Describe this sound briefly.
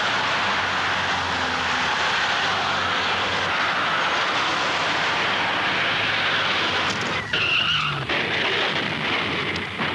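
Steady rushing road noise of cars in traffic, tyres on pavement.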